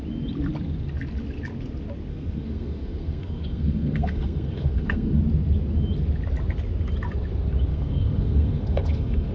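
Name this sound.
duckling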